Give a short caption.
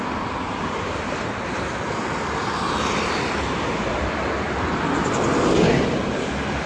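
Multi-lane road traffic.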